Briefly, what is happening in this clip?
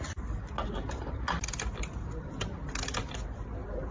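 Torque wrench clicking as it tightens a fitting on the engine: light scattered ticks.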